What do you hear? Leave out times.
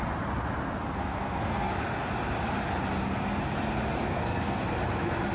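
Steady city traffic noise: cars and trucks passing on a busy multi-lane road, a continuous wash of tyre and engine sound.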